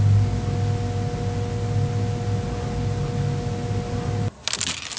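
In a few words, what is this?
dominoes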